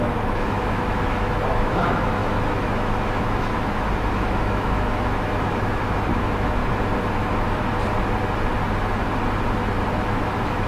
Favoriten, Wien, Austria - Campus 2
From 10 to 0
22 January 2017, ~11:00